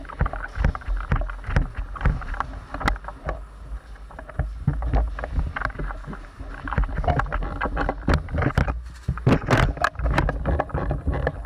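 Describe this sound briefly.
Handling and movement noise from a rifle-mounted camera: constant rustling and rubbing of gear, with many irregular knocks and clicks as the player moves.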